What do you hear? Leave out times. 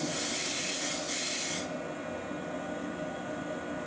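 MH80-C1000 electric air compressor under a 113 series train car running steadily with a fast, even piston beat, charging the brake air supply.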